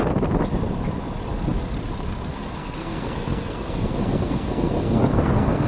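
Wind rushing over the microphone with a vehicle's low road rumble. It eases after the first half second and builds again near the end.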